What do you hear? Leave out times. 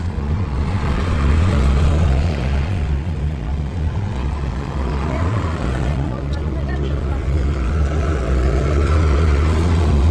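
Road traffic passing close by.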